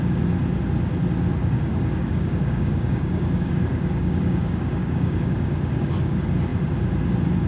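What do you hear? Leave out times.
Steady low machinery hum with a few faint steady tones over it, unchanging throughout, typical of a ship's running generators and engine-room machinery heard on deck.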